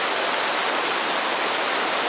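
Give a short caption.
Steady rain falling, an even hiss.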